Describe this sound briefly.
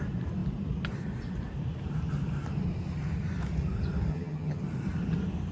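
Steady low outdoor rumble.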